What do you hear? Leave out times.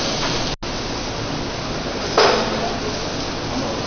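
Food sizzling on a teppanyaki steel griddle.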